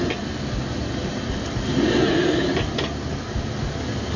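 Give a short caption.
Restaurant wok burner roaring steadily under a carbon-steel wok during stir-frying, swelling louder in several bursts, with food sizzling and a few sharp clacks of the metal ladle against the wok.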